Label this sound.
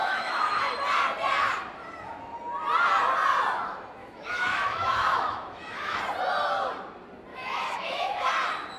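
cheerleaders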